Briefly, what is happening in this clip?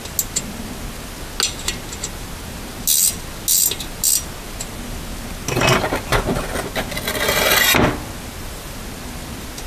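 Socket ratchet clicking on its back-strokes as a threaded stud is wound into a VW air-cooled cylinder head.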